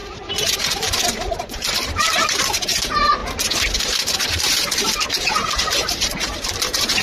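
Plastic sleeve crackling and rustling as it is peeled off a wooden broom handle, with a couple of short bird chirps.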